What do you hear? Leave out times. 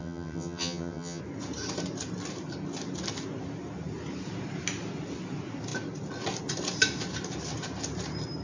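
Metal spoon clinking and scraping against the wire-mesh basket of an air fryer as oil goes onto the pakoras.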